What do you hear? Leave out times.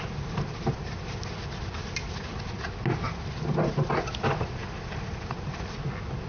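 A Bakelite telephone handset being polished with a cloth and turned in gloved hands.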